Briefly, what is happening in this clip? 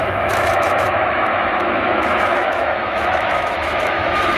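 Airbus A350's two Rolls-Royce Trent XWB turbofans at takeoff thrust, a loud, steady jet noise through the takeoff roll, lift-off and initial climb.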